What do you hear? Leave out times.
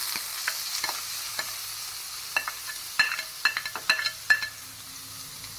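Chopped onions dropped into hot oil with cumin seeds in a non-stick kadai.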